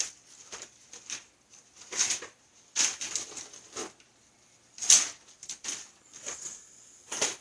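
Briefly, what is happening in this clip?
Wrapping paper being torn off a present and crinkled.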